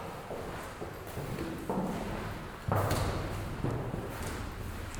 Amtshaus Pelkum, Hamm, Germany - Ilsemarie von Scheven talks local history in situ
Wir besuchen das Amtshaus Pelkum mit der ehemaligen Stadtarchivarin Ilsemarie von Scheven. Die 93-jährige führt uns entlang ihrer Erinnerungen durch das Gebäude. Treppenhaus und Flure wecken Erinnerungen; die meisten Räume weniger; Eine Reise entlang Frau von Schevens Erinnerungen in eine Zeit, als hier im Haus das Archiv der neuen kreisfreien Stadt Hamm untergebracht war bzw. unter den achtsamen Händen von zwei, Zitat von Scheven, „50-jährigen Seiteneinsteigerinnen ohne Fachausbildung“ wieder entstand; buchstäblich wie ein Phoenix aus der Asche. Ein „Ersatzarchive für die Stadt aufzubauen“ lautete der Auftrag der Frauen. Das Archiv der Stadt war in den Bomben des Zweiten Weltkriegs mit dem Stadthaus verbrannt; als einziges in Westfalen, wie Frau von Scheven betont.
Wo die Erinnerung uns verlässt, erkunden wir, was im Gebäude jetzt so alles zu finden ist. Der Bürgeramtsleiter selbst, Herr Filthaut gewährt uns Zutritt und begleitet uns.
Nordrhein-Westfalen, Deutschland, 4 November 2014